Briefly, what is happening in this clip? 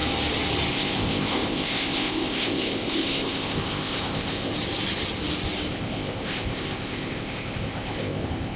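Water from a hose spraying onto a bull's hide and splashing on the wet concrete floor: a steady hiss and splatter, with a steady hum underneath.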